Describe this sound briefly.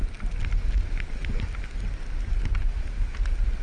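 Skis sliding and scraping over snow on a downhill run, with wind rumbling on the microphone and scattered sharp clicks throughout.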